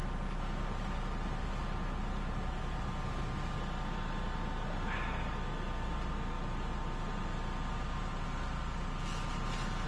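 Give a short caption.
Crab-fishing boat's engine running steadily.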